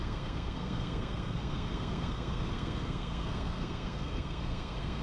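Harley-Davidson Sportster's air-cooled V-twin engine running steadily at cruising speed, mixed with wind rushing past, as heard from the rider's seat.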